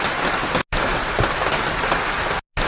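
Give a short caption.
Steady rain falling, a dense even hiss full of small drop ticks.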